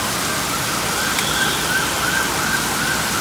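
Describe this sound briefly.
An emergency vehicle siren sounds in a rapid up-and-down yelp, over the steady hiss of heavy rain on the street.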